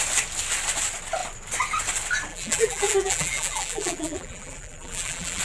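Crinkling and rustling of empty chip packets and plastic wrappers being gathered up by hand, with a few short stifled giggles in the middle.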